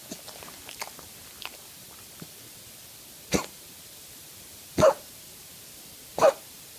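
Beagle coughing: four short, sharp coughs about a second and a half apart, the second the loudest.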